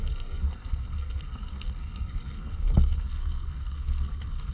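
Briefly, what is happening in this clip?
Steady low rumble of wind buffeting the microphone, with a faint even hiss above it.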